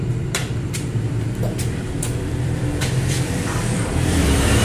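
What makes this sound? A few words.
engine rumble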